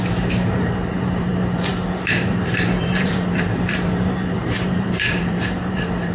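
Kitchen knife slicing a steamed alu vadi roll into rounds, a scatter of small sharp clicks as the blade cuts through and meets the glass plate, over a steady low hum.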